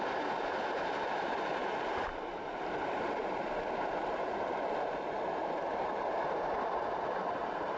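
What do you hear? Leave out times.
Water falling over a concrete dam and spilling down rock, a loud steady rush close to the microphone.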